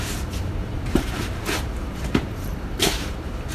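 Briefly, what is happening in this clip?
Handling noise as a moving-head light fixture and its packaging are worked by hand: a few scattered, irregular knocks and clicks over a low steady hum.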